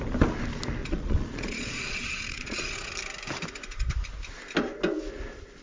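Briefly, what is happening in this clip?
Mountain bike riding down a dirt trail.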